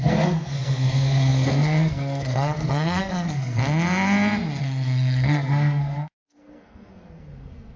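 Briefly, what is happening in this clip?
Rally cars at full throttle on a gravel special stage, the engine note climbing and dropping again and again with gear changes and lifts as each car passes.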